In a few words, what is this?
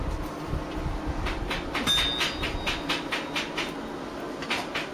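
blacksmith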